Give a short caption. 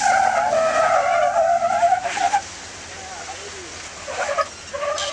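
Jeep Wrangler Rubicon crawling up sandstone slickrock with its engine faint under the noise.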